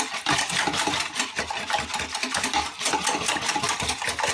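A utensil stirring briskly in a glass measuring jug, clicking and scraping against the glass in a quick, even rhythm as casserole mix is whisked into water.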